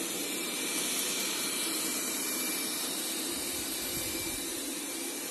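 Roborock S6 MaxV robot vacuum running: a steady rush of suction noise with a faint high whine.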